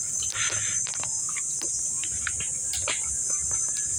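Steady, high-pitched drone of a forest insect chorus, with scattered light clicks of footsteps on a stone path.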